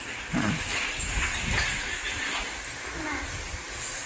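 Plastic toy shopping cart being pushed across the floor, its small wheels rumbling irregularly, with a few short soft vocal sounds from a toddler.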